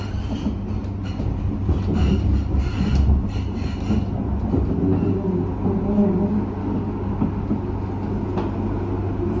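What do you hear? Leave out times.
Croydon tram running along the line, heard from inside the passenger car: a steady rumble of wheels on rail.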